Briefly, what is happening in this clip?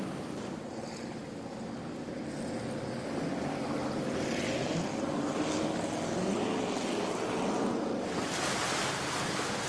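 Large outboard-powered boats running hard through rough inlet chop: a deep engine drone that rises and falls in pitch over the rush of waves and spray.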